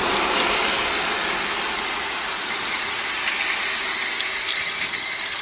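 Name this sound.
bus interior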